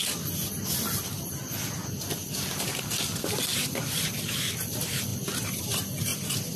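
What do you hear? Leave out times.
Scattered short scrapes and taps of a trowel and wooden float working wet cement render on concrete steps, over a steady low hum.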